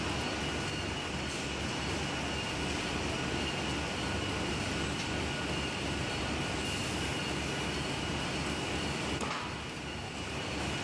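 Steady machine noise of a running Castaldini EDF corrugated-board stacking line and its roller conveyors, with a constant high whine and a few faint clicks.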